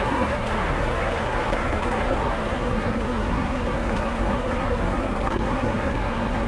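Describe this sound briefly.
Scania N230UD double-decker bus's five-cylinder diesel engine and drivetrain running under way, heard from inside the passenger saloon over road noise.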